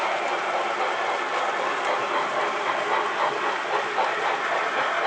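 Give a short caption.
Model Santa Fe 4-8-4 steam locomotive running on its layout track: a steady, rushing steam-train sound with wheel noise from the model.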